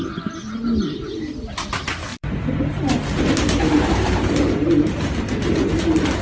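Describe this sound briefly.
Pigeons cooing repeatedly, a low burbling that keeps going.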